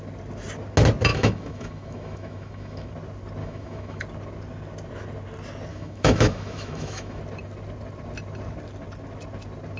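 Ceramic plate and rice bowl clattering against each other and the steel tabletop in two short bursts, about a second in and about six seconds in, with faint chopstick clicks between, over a steady low hum.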